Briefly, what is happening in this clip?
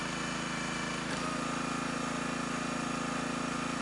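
Split-Fire 2265 hydraulic log splitter's small gas engine running steadily while rounds are split.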